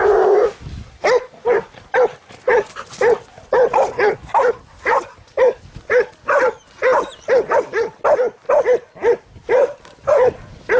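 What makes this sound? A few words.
dog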